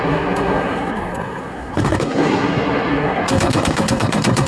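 M2 Browning .50-calibre heavy machine gun firing: a short burst of about four shots about two seconds in, then a longer burst of about ten shots a second near the end. Each burst is followed by its report echoing away.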